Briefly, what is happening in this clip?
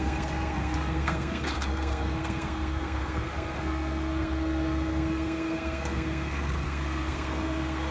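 Hitachi EX200 crawler excavator's diesel engine running steadily, with several steady whining tones over the engine note.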